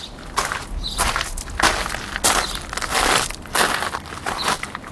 Walking on gravel
Recorded with ZOOM H1. Walking on the gravel on my parking lot. Birds can be heard in the background.
stones, walking, birds, gravel, ambient, shoes, field-recording